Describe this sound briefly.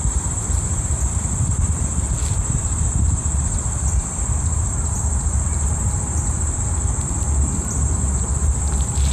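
Steady, high-pitched chorus of insects, unbroken throughout, over a low rumble.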